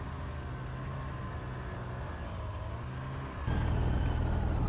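Snowmobile engine running as the sled rides along, a steady low drone that gets louder about three and a half seconds in.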